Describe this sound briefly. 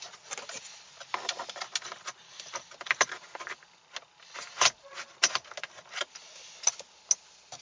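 Plastic center-console trim of a 2009 Pontiac G8 being pried loose with a plastic pry tool: many irregular sharp clicks, snaps and rattles as the trim clips and panel work free.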